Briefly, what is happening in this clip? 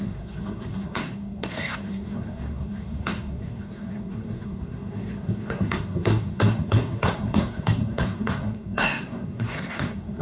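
Metal fork beating thick semolina-and-curd batter in a ceramic bowl.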